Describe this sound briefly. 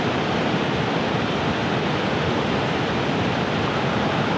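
Mountain creek cascading over boulders in a steady, loud rush of white water.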